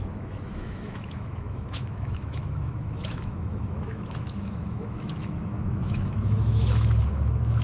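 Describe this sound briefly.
Wind buffeting the microphone at a lake shore.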